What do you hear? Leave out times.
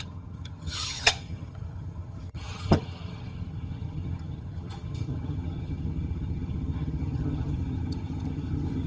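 Small metal and aluminium parts of a staple gun clicking, knocking and scraping as they are handled and fitted together.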